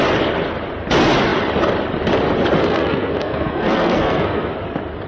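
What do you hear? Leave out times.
Gunfire and explosions in a street battle.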